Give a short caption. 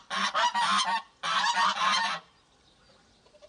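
Domestic geese honking: scattered single calls.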